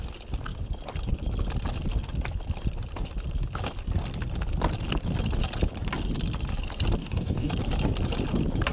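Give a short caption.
Mountain bike rattling and clattering over rocks and ruts on a fast trail descent, many sharp knocks over a steady low rumble of wind on the microphone.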